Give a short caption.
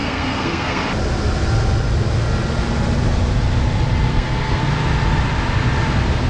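Military cargo truck's diesel engine running while driving. Inside the cab it is a heavy low drone with a steady high whine; after an abrupt change it is heard from outside the truck as it travels along the road.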